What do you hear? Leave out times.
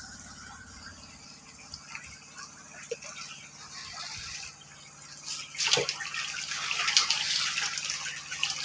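Catfish churning the surface of a pond.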